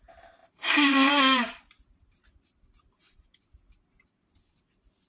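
A man sneezes loudly once, a voiced sneeze of just under a second, with a short intake just before it, in a run of sneezes that has him reaching for a tissue.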